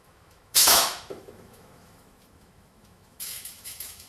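A slingshot with Theraband Gold bands fires a 9.5 mm steel ball: one sharp, loud crack of the bands and the ball striking the target, with a smaller knock about half a second later. Near the end there is a brief, scratchy clatter.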